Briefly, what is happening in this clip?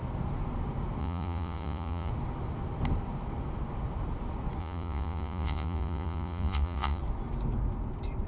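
Steady road and tyre rumble inside a car's cabin at highway speed, about 72 mph, heard through the dash cam's microphone, with a few faint sharp clicks scattered through it.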